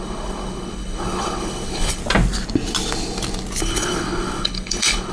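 Hands handling a small plastic wireless earbud and its charging case: soft rubbing and light plastic taps, with one sharp click just after five seconds as the earbud is set into the case.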